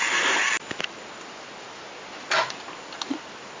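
A 3D pen's small filament-feed motor whirring steadily, cutting off suddenly under a second in. Then a single sharp click about halfway through, with a few faint ticks.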